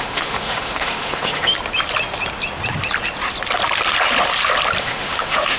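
Swallows twittering: many short, high chirps scattered throughout. A soft rushing noise swells up about three and a half seconds in.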